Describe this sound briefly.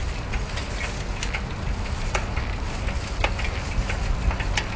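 Steady rumble of wind and tyre noise from a bicycle riding on a paved road, picked up by a handlebar-mounted camera, with scattered clicks and crackles.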